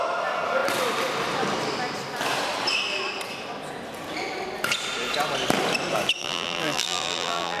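Badminton doubles rally in a large sports hall: rackets strike the shuttlecock with sharp cracks at irregular intervals, court shoes give short high squeaks on the floor, and voices carry through the hall.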